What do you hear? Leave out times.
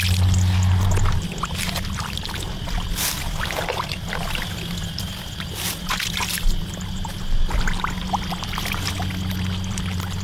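Hands digging through wet pond mud: squelching, sucking mud and small splashes and drips of water.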